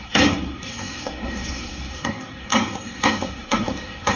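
Silicone spatula knocking and scraping against a nonstick frying pan while khoya is stirred and pressed: one sharp knock near the start, then four more about half a second apart in the second half, with small ticks between.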